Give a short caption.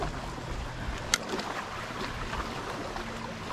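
Lake water lapping and sloshing around a chest-deep wader, heard from right at the water's surface.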